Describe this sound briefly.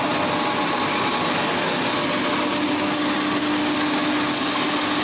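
Belt-driven wood chip hammer mill and its electric motor running, a steady loud drone with one constant hum note over a rushing hiss.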